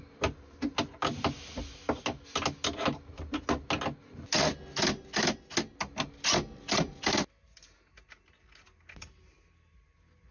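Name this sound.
hand tools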